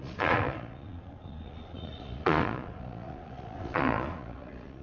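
Kitchen knife chopping down through a carrot onto a cutting board: three sharp chops, about one every one and a half to two seconds, as the carrot is cut into triangle pieces.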